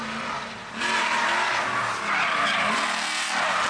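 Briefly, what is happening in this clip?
Drift cars sliding in tandem: engines revving up and down repeatedly over continuous tyre squeal and screech.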